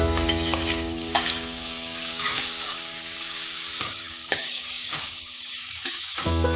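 Onions and ginger sizzling in oil in a metal pot while a slotted metal spatula scrapes and knocks against the pot, stirring in sliced tomatoes.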